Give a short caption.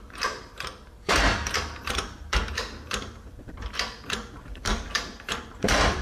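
Shop press pressing a new steel sleeve onto a GM 4T40E/4T45E transaxle stub shaft through a socket.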